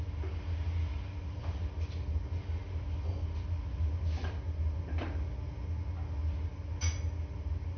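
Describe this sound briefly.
A steady low machine hum in a woodworking shop, with scattered sharp knocks and clatters of boards and tools being handled at a spindle moulder.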